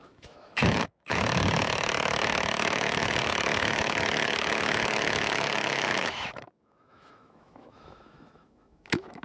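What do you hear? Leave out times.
Cordless impact wrench backing out the threaded hydraulic piston bushing of a Bobcat E50 excavator's X-Change coupler. A brief blip of the trigger.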